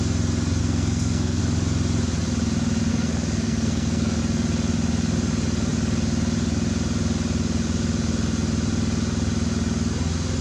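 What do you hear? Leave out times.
A small engine running steadily at an even speed without pause.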